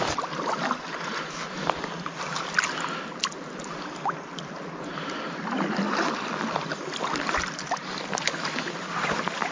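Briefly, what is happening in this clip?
Kayak paddle dipping and splashing in river water at irregular strokes, over a steady wash of current around the hull.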